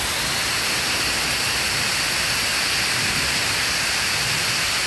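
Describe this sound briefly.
Steady rain falling during a passing thunderstorm.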